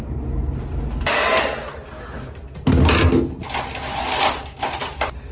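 Rustling and clatter of hands handling hair and styling tools, with one sharp knock about three seconds in. A low hum stops a little over a second in.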